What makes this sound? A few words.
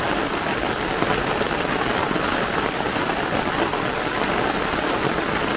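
rain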